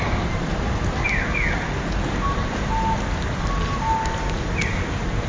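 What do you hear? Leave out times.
Busy city street ambience with steady traffic noise.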